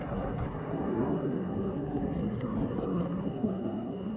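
Low rumble and crackle of a fireworks display fading slowly after a barrage of low bursts, with no sharp bangs. Runs of short, high chirps of one pitch, about five a second, come in groups of five or six.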